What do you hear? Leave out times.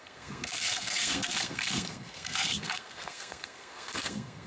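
Dry branches and scrub brushing and scraping against a person forcing through dense brush, with footsteps, in several bouts.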